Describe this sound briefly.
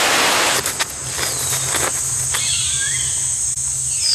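Rainforest insect ambience.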